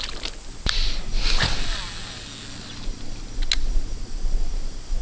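Low wind rumble on the microphone, with two sharp clicks about three seconds apart and a short rush of noise between them.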